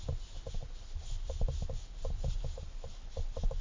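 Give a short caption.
A crumpled paper towel is rubbed over a knife's wooden handle, working lard into the wood. It crinkles and rustles in quick, irregular crackles, over low handling bumps.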